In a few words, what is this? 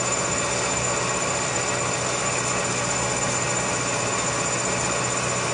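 milling machine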